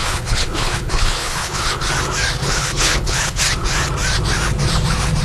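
A 2-inch oil-painting brush sweeping lightly over a wet oil-painted canvas in repeated faint strokes, blending and softening the background colours.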